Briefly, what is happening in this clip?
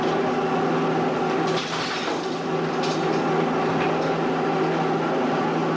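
Steady, loud noise of underground mine machinery, a constant hum with several steady tones.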